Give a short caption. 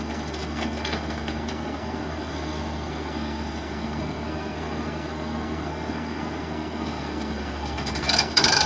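An L&T-Komatsu crawler excavator's diesel engine runs steadily while the boom and bucket are worked.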